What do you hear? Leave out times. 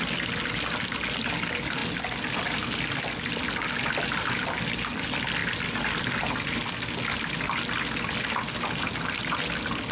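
Snapper deep frying in hot oil, a steady sizzle with fine crackling throughout.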